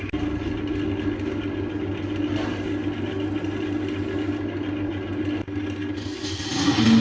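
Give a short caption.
Wood lathe running with a steady motor hum while a turning tool cuts inside a spinning wooden vessel. The cut makes a continuous hissing scrape of shavings that swells louder several times as the tool is pushed in.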